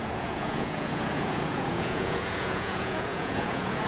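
Steady city street traffic noise, with a bus running close by.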